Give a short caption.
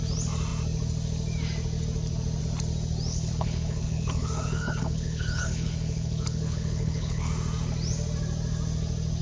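Steady low engine-like hum, as from a motor vehicle running nearby.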